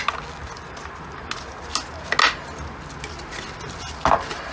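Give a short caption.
Hard 3D-printed plastic parts being handled and fitted together: scattered sharp clicks and knocks of plastic on plastic and on the bench.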